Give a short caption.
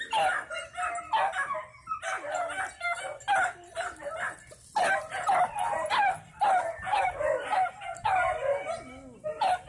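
Hound dogs, a young beagle-type puppy among them, yipping and barking rapidly and almost without a break, with a few short pauses.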